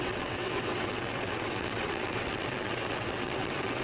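Steady, even hiss with a faint low hum beneath it, and no voice in it.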